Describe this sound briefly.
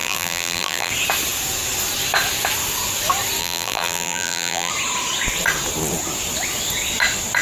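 Fish frying in hot oil in a wok.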